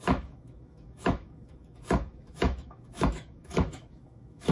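Chinese cleaver chopping a shark fin squash on a cutting board: seven sharp chops, each blade stroke ending in a knock on the board, spaced about half a second to a second apart.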